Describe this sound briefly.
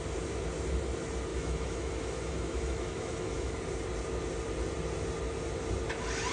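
Swistek RB20Y CNC Swiss-type lathe running with a steady hum.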